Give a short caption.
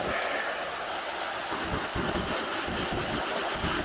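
Pressure washer jet spraying water onto a car, rinsing off the wash foam: a steady hiss of spray.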